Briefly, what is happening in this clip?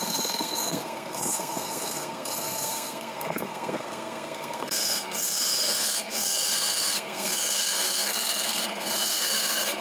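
A hand turning tool cutting into a large wooden blank spinning on a wood lathe, a steady scraping, rasping hiss.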